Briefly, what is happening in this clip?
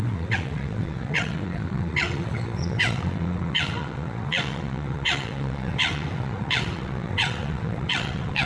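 A bird calling over and over.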